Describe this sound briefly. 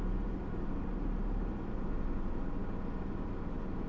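Engine of a parked vehicle idling, a steady low rumble heard from inside the cabin, with slight swells in level.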